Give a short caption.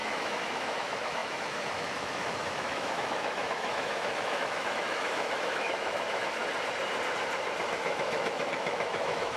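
A freight train of empty double-deck car-transporter wagons, hauled by an electric locomotive, passing close by: steel wheels running on the rails.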